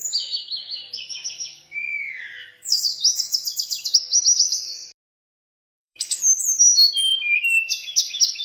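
Tledekan gunung, a blue flycatcher, singing two long, high-pitched phrases of rapid trilled notes and falling sweeps, with a break of about a second between them.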